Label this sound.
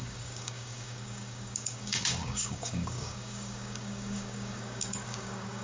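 computer keyboard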